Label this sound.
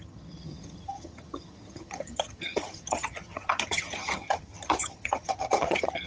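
chewing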